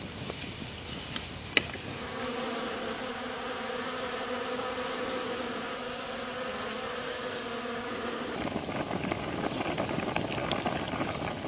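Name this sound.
insect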